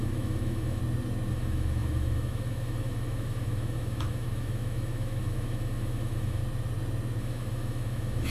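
Steady low background hum of room and recording noise, with a faint click about four seconds in and a faint high whine near the end.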